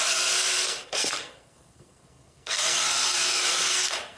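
Cordless drill boring pilot holes into the ends of framing boards to keep them from splitting when nailed. It runs steadily until about a second in, gives a short blip, pauses, then runs again for about a second and a half near the end.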